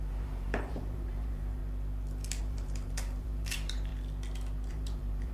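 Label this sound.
electrical hum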